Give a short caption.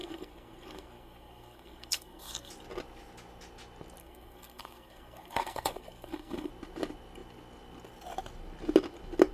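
A metal spoon clinks and scrapes against a plastic bowl as powdery freezer frost is scooped and knocked off.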